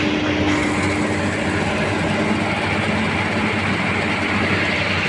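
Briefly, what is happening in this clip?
New Holland combine harvester running while harvesting chickpeas: a loud, steady drone of its engine and threshing machinery.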